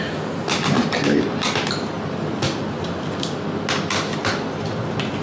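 Irregular sharp clicks and small metallic taps from a hand screwdriver working the screws out of a Pioneer DDJ-1000 controller's jog-wheel assembly.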